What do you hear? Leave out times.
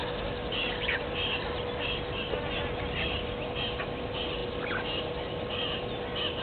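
Outdoor wildlife ambience.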